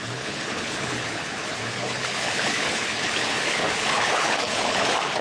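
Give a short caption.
Jeep Grand Cherokee fording a shallow, rocky river: water splashing and rushing around its wheels, growing louder as it comes close and passes, with the low, steady note of its engine under the splashing.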